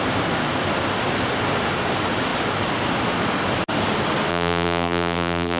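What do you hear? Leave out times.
Steady rushing noise of wind and water washing past a moving ship.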